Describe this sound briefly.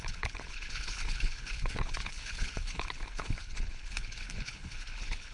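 Mountain bike riding fast down a rough, muddy trail. Wind rumbles on the microphone, and the tyres and frame clatter with irregular sharp knocks over the bumps.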